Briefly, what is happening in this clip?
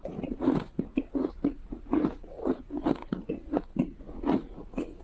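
Close-miked biting and chewing of shaved-ice chunks: a steady run of quick crunches with no pauses.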